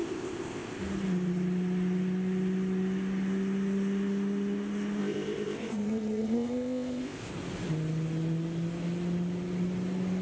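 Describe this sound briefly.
JAS-39C Gripen fighter's Volvo RM12 turbofan spinning up and running on the ground during startup: a loud steady rush of jet noise with a whine.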